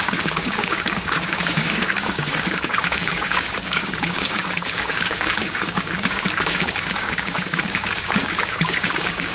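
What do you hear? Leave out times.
Small garden pond fountain splashing steadily, its jet of water falling back onto the pond surface.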